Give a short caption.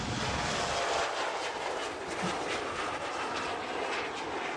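Turbofan engines of an Embraer E-Jet regional airliner at full power as it lifts off and climbs away from the runway: a loud, steady roar with crackling.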